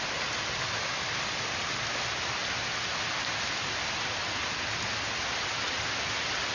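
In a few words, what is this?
fountain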